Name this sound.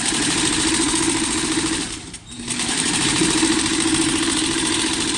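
sewing machine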